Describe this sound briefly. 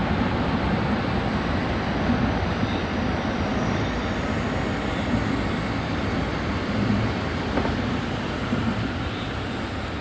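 Tsukuba Express electric train running through an underground tunnel, heard from inside the front car: a steady rumble of wheels on rail echoing off the tunnel walls.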